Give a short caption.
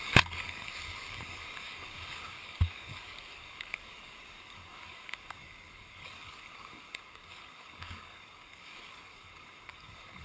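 Whitewater rapids rushing around a kayak running a river gorge.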